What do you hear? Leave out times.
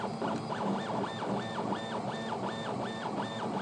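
IC3D FDM 3D printer printing, its stepper motors whining in high steady tones that start and stop with each move of the print head.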